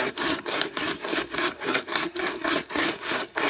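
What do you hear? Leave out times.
Pocket chainsaw, a toothed cutting chain with paracord handles, pulled back and forth through a log.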